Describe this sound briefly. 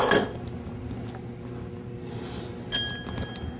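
Steel tie rods clinking and scraping as they are picked up and slid through the steel end bells of a waterjet intensifier, in three bursts with a ringing metallic tone, and a few light ticks between them.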